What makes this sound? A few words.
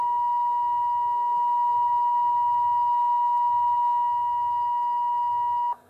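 test tone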